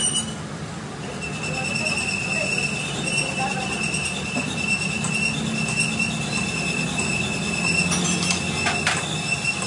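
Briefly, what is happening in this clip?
A few sharp metal clinks as a truck drive shaft's universal joint and yoke are handled and set down, over a steady high-pitched whine that stops and restarts several times and a low rumble.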